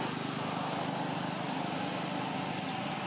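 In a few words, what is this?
engine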